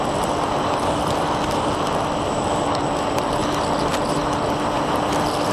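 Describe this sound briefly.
Onboard sound of a Bixler 1.1 FPV plane in flight: its Turnigy 2826-6 electric motor and 8x3.4 propeller run at a steady pitch under a loud, even rush of wind over the airframe.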